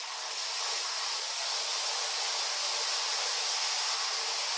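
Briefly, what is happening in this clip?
Handheld shower head spraying a steady hiss of water onto a crocodile's back and the tiled floor.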